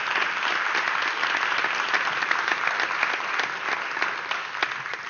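Audience applauding: a dense, steady patter of many hands clapping that tapers off near the end.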